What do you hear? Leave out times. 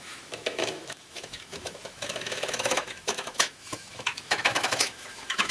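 Jigsaw blade in a hand-held holder sawing through thin HDPE tabs.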